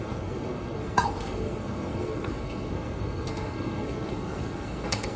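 Metal spoon and plates clinking against a stainless-steel counter as a dish is plated: one sharp ringing clink about half a second in and a few more near the end, over a steady kitchen hum.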